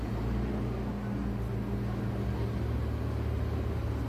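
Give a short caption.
Engine drone and road noise heard from inside a moving vehicle: a steady low hum over a rushing hiss.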